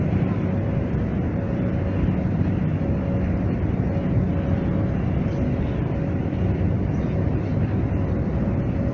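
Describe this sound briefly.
Old Niederfinow boat lift moving its steel trough: a steady mechanical rumble with a faint hum from the drive machinery.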